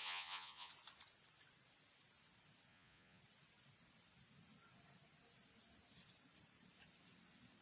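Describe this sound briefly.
A steady, high-pitched insect chorus, like crickets trilling, runs without a break.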